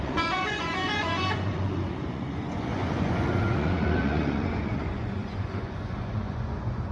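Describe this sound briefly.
Scania tipper truck's diesel engine running as it drives through a roundabout, getting louder as it passes close.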